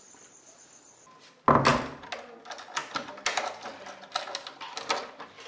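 Crickets trilling steadily in one high, unbroken tone, which cuts off after about a second and a half. A loud knock follows, then a run of sharp knocks and clatter.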